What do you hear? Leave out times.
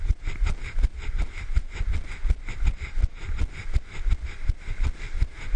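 A jogger's running steps.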